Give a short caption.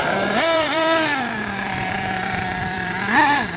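Radio-controlled car's motor revving up and down in quick bursts as the car drives and accelerates. Its pitch rises and falls again and again, with a few short lulls.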